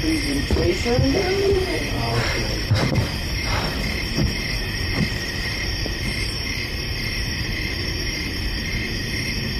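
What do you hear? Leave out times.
Night ambience: a steady high-pitched insect chorus.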